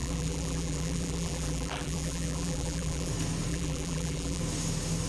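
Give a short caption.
Octopus, zucchini and cherry tomatoes sizzling steadily in a frying pan over a low steady hum.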